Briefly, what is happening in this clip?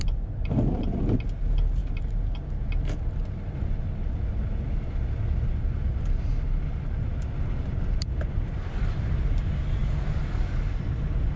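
Inside a car driving on a snow-covered road: a steady low rumble of engine and tyre noise, with scattered light ticks.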